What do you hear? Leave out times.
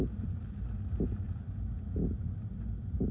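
Storm wind and rain on a car, heard from inside the cabin as a steady low rumble.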